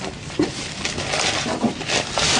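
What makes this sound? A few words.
handling noise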